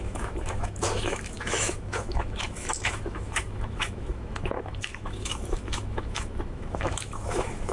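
Biting into and chewing a lamb sausage close to a clip-on microphone: a steady stream of sharp clicks, crunches and wet mouth smacks.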